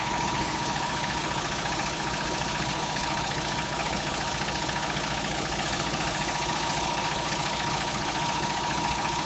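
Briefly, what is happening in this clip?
A 25 hp Petter diesel engine running steadily at a flour mill (atta chakki), with a rapid, even knock and a steady high-pitched whine over it.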